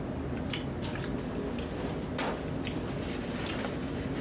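Close-up wet eating sounds: chewing, lip smacks and finger-licking of sauce-covered snow crab, a scatter of small clicks with a sharper smack about halfway through.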